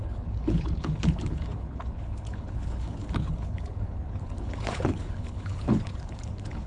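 Steady low hum of a boat's idling motor, with scattered clicks and knocks as a wire crab pot full of blue crabs is handled. A louder clatter comes near the end.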